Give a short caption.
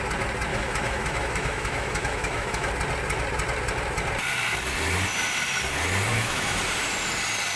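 Mitsubishi Fuso 6D22 inline-six truck diesel running on a test stand after repair.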